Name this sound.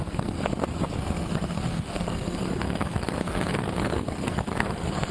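drone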